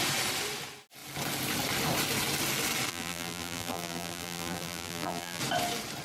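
Bacon pieces sizzling in a nonstick frying pan while a wooden spatula stirs them, with a few light knocks of the spatula against the pan. The sizzle drops out briefly about half a second in, then carries on.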